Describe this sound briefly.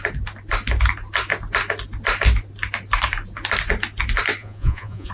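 Steady fast typing on a Feker Alice 80 ergonomic mechanical keyboard: a dense run of key clicks and clacks from hot-swap switches, with a few short pauses.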